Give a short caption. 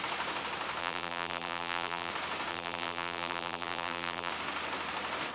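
An engine running.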